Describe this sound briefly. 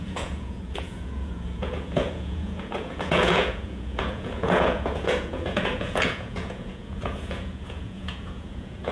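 Makeup palettes and brushes being handled and set into a plastic storage box.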